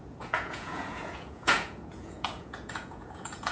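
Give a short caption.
Irregular sharp clicks and knocks of a wheel being fitted onto the metal frame of a folding beach-chair wagon cart.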